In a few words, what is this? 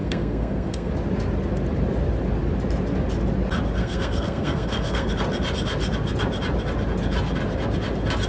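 scraping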